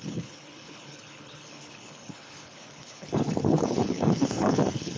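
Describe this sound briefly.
Wind buffeting a phone's microphone in irregular gusts.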